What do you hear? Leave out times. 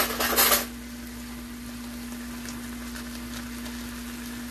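Rice pilaf simmering in a skillet: a steady sizzling hiss over a constant low hum.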